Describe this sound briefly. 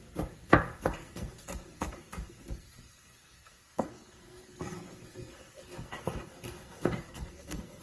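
Chef's knife slicing artichokes into thin strips on a wooden cutting board: runs of quick knocks of the blade striking the board, broken by two short pauses.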